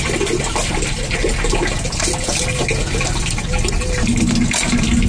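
Large kitchen knife cutting along a snapper's backbone: faint scrapes and ticks of the blade on bone, with one sharp click near the end, over a steady wash of running water.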